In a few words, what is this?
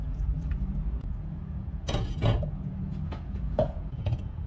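cooking pot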